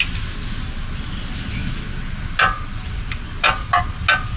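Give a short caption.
Metal tools clinking as a socket, extensions and a long ratchet are fitted onto a bolt through a car's wheel well.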